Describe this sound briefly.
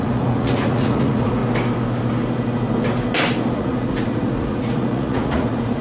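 Light clicks and knocks of a plastic bucket being handled on a scale bench while weighing glaze powder.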